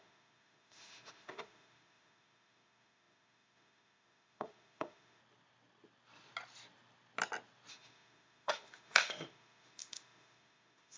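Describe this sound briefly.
Irregular sharp clicks and light knocks of a metal-nibbed dip pen and an ink bottle being handled and set down on a table, with faint scratching between them.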